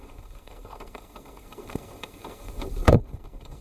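Light rain: scattered raindrops ticking over a steady hiss, with one loud knock about three seconds in.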